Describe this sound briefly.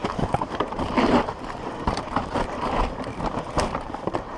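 Mountain bike descending a dusty dirt singletrack, heard up close from a camera on the bike: tyres rolling and scrubbing over loose dirt and roots, with the bike rattling and knocking over bumps.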